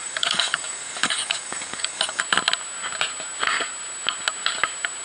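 Irregular sharp clicks and taps, about fifteen of them at uneven intervals, over quiet background noise.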